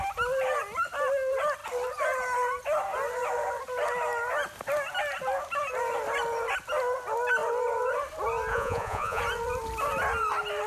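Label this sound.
beagle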